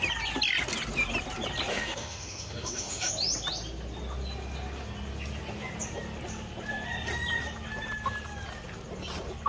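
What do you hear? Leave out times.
Chickens clucking and calling.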